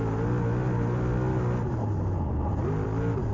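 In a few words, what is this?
race car engine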